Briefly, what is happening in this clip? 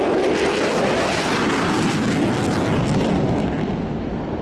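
F-16 fighter's General Electric F110 jet engine in afterburner during a steep climb: a loud, continuous rushing jet noise with slowly sweeping shifts in tone.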